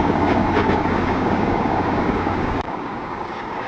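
Steady background noise: an even hiss with a low hum underneath, dropping in level a little before three seconds in.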